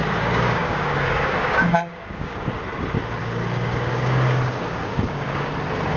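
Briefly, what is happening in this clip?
Diesel semi trucks pulling dump trailers driving along the highway and pulling off into a gravel lot, engines running over tyre and traffic noise.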